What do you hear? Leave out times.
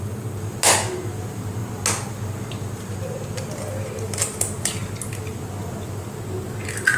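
A hen's egg being cracked by hand.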